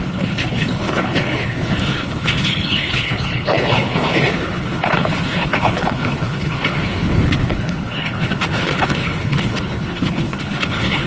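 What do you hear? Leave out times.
Dry sand-cement balls being crushed and crumbled in a tub.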